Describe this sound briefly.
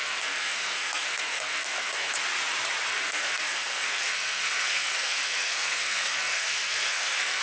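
Beaten egg and wild greens sizzling in hot oil in a steel pot over a small wood-burning stove.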